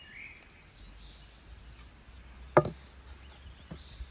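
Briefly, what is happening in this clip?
Open-air ambience with small birds chirping now and then. Scattered sharp knocks and taps cut through it.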